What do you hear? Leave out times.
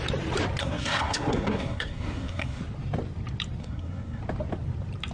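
A person eating a snack from a plastic wrapper: scattered small crunching clicks of chewing.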